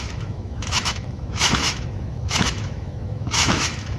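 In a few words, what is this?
trampoline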